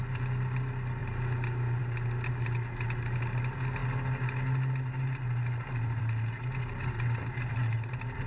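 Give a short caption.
Side-by-side UTV engine running at low trail speed.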